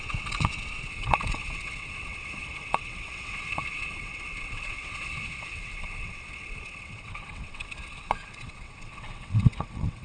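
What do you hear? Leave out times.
Mountain bike rolling fast down a dirt singletrack: a steady rush with frequent sharp knocks and rattles from the bike jolting over bumps and rocks.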